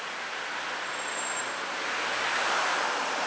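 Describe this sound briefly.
Street traffic noise.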